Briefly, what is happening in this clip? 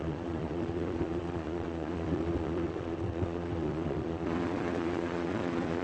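A motor vehicle running along a road at steady speed: a steady engine drone under a rushing noise.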